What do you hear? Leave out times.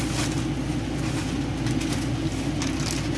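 A steady low mechanical hum runs throughout, with scattered clicks and rustling as things are rummaged through and handled close by.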